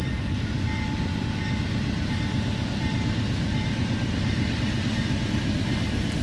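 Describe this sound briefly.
Diesel locomotives of a four-unit BNSF freight train working under power as the train starts to accelerate.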